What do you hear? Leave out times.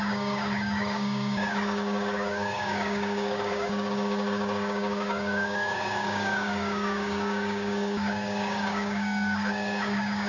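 CNC router milling a pocket in aluminium with a single-flute 1/8-inch end mill: the spindle hums steadily at 12,000 rpm, under whining tones that rise and fall in pitch as the machine follows its curved adaptive toolpath.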